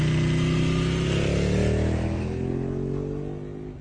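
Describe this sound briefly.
Ducati 1098R's 1198 cc L-twin through a Termignoni 70 mm racing full exhaust, heard from a following car.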